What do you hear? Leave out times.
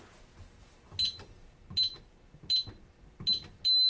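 Security alarm keypad beeping: four short high key-press beeps.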